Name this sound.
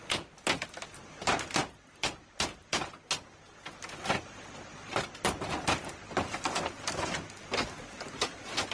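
tool strikes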